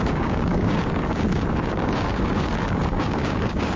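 Loud, steady wind buffeting the microphone of a camera carried on a moving motorcycle, with motorcycle engine noise mixed in.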